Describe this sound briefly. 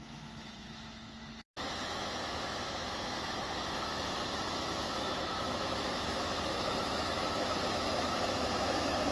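John Deere tractor's diesel engine working steadily as it pulls a power harrow and seed drill combination through ploughed soil, a continuous mechanical noise.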